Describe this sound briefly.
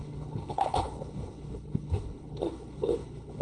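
Close-miked eating: a person biting and chewing, with irregular crunchy bites and sharp mouth clicks, a few of them much louder than the rest.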